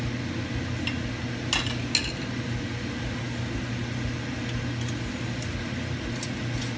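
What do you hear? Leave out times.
Spaghetti being tossed in a nonstick frying pan with a wooden spatula.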